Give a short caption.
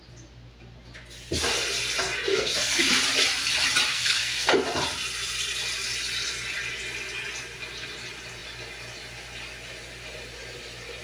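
Kitchen faucet running into the sink.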